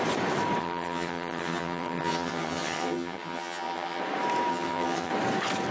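Wind on the microphone over a steady city background rush. Over it come the rustle and snap of planner paper pages being turned by hand, with a sharper snap near the end.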